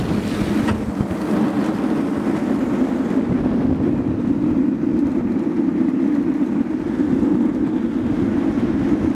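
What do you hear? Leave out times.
Wind rushing over the microphone and the steady roll of longboard wheels on asphalt during a fast downhill run.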